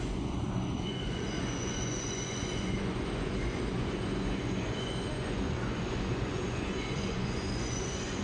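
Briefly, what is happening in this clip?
Subway train running through an underground station, with a steady rumble of wheels on the rails and faint high squeals coming and going from the wheels.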